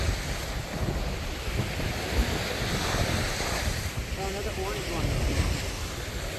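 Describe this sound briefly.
Wind buffeting the microphone over the steady wash of surf on a beach.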